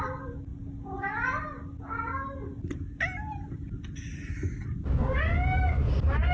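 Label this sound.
cat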